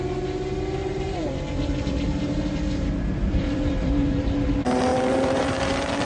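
Sports car engines under hard acceleration: a steadily rising engine note drops in pitch at a gear change about one and a half seconds in, then climbs again. About four and a half seconds in it becomes louder, with another rising engine note.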